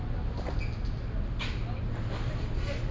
Ribeira Brava, back street in downtown - around the block
(binaural) walking around the backstreets in downtown of Riberia Brava. Sounds comming from different shops, cafes, businesses, radios and workshops.